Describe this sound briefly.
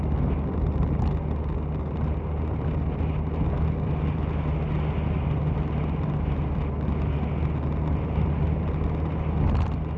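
Road traffic heard from a moving vehicle: a steady low engine hum over wind and road noise.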